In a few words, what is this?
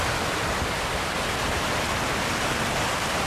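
ocean waves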